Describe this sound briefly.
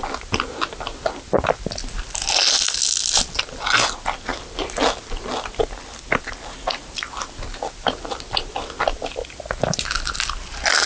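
Close-miked biting and chewing of crisp croffles (croissant waffles), the flaky pastry crackling between the teeth.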